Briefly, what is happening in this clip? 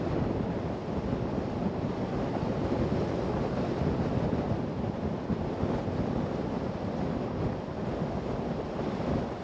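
Steady road and wind noise of a moving car: an even, low rumble with no changes.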